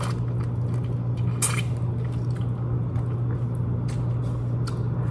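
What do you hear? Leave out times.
Close-miked eating of broiled head-on shrimp: biting, wet squishy chewing and small crackles of shell.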